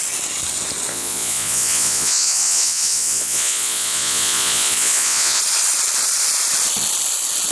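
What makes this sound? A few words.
frying fish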